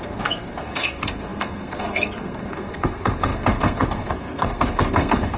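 Wooden stall door being worked shut and locked by hand: a sharp knock, a few short squeaks, then a quick run of clicks and rattles, about five a second, as the door and its fastening are jimmied into place.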